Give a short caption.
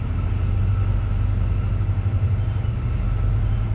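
Metronom double-deck regional train running at speed, heard from inside the coach: a steady low rumble with a faint high whine running over it.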